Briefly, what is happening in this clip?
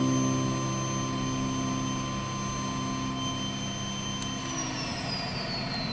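A piano chord fades over the steady whine of a running vacuum cleaner.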